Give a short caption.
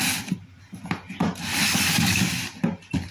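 Handling noise.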